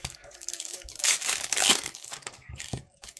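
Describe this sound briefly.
Cellophane wrapper of a Panini Prizm basketball cello pack being torn open and crinkled by hand, in repeated loud bursts of crackling.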